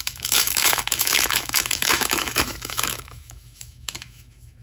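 Trading card pack wrapper crinkling and tearing as it is opened, a dense crackle for about three seconds that then drops to a few faint clicks.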